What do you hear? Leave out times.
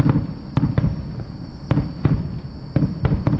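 Fireworks display.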